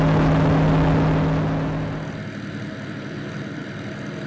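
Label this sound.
aircraft engine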